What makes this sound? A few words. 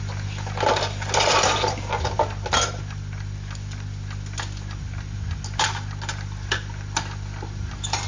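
handled objects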